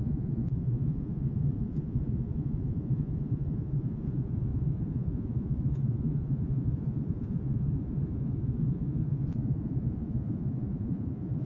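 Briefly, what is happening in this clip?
Steady low rumble of an Airbus A330-900neo in flight, heard from inside the economy cabin: its Rolls-Royce Trent 7000 engines and airflow, even in level with a faint low hum in it, shortly after takeoff.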